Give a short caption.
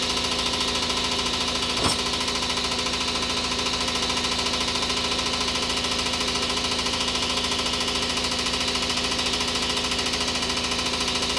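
Electric air compressor running steadily as it refills its tank after heavy air-tool use.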